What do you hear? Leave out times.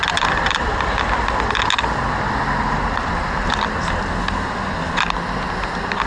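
Riding a bicycle through city traffic with the camera mounted on the bike: steady wind and road rumble.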